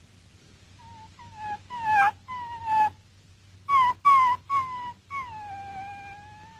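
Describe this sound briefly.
A dog whimpering.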